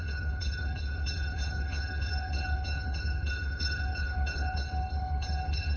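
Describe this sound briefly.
EMD GP35 diesel-electric locomotive with a turbocharged 16-cylinder engine, running steadily while standing. It makes a deep, evenly pulsing throb with a steady high whine above it.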